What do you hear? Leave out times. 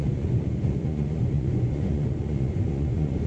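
Cabin noise inside a Boeing 747-8: a steady, unchanging low rumble of engines and airflow.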